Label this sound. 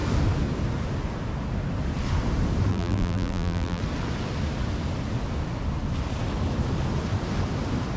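surf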